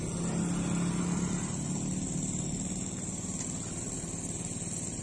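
Iseki combine harvester's engine running steadily, a little louder for the first couple of seconds before settling to an even hum.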